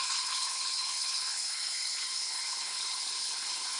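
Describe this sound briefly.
Vitap Alfa 27T multi-spindle boring machine running.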